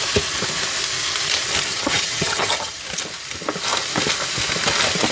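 Chicken and stir-fry vegetables sizzling in a frying pan on a gas hob. Irregular sharp clicks and scrapes sound in the pan as vegetables drop in and the spatula moves.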